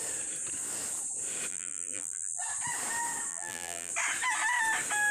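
A rooster crowing twice, a long held crow about two and a half seconds in and a louder one near the end, over a steady high buzz of insects.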